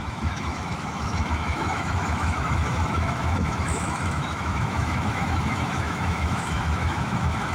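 Combine harvester at work, its engine and threshing machinery running steadily under load as it cuts the crop: a constant low drone with a broad mechanical hiss over it.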